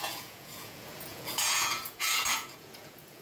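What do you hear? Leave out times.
Stainless steel plates and utensils clanking against each other: a few light clinks.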